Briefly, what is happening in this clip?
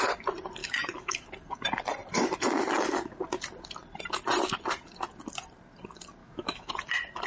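Close-up eating sounds of someone eating spicy braised carp: irregular wet chewing and lip smacks, with chopsticks picking at the fish in a glass dish.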